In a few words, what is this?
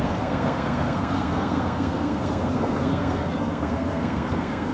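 vehicle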